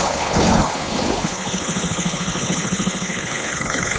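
A LEGO V-twin vacuum engine running on vacuum-cleaner suction: a steady rushing hiss with the engine's beat over it. The beat comes as a few slow pulses, then about one and a half seconds in settles into a fast, even rhythm.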